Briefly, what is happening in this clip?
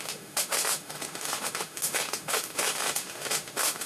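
Plastic speed cube being turned fast by hand: a quick, irregular run of clicks and clacks as its layers snap round.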